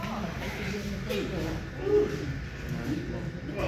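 Low, indistinct voices talking in the background, much quieter than the shouted coaching around them.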